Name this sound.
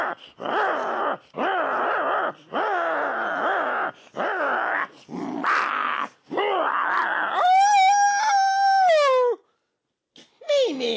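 dog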